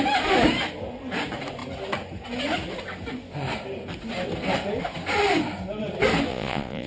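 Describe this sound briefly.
Indistinct human voice sounds with scattered scuffs and knocks of bodies moving on a foam mat during MMA ground grappling.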